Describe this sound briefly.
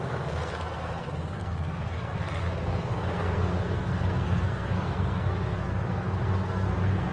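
Four Pratt & Whitney R-1830 radial engines of a Consolidated B-24 Liberator, running low at taxi power.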